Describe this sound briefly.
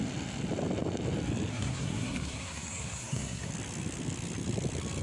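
Strong wind buffeting the microphone of a phone on a selfie stick as a BMX bike rolls into a headwind: a loud, rough, fluttering rumble.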